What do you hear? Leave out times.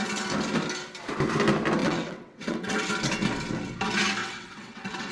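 Metal crash: sheet metal, armor pieces and metal pails clattering and banging together, with many sharp hits and ringing metallic tones.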